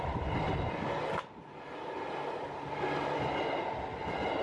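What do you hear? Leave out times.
Seibu New 101 series electric train passing over a level crossing: the wheels rattle and rumble as it swells in and fades out.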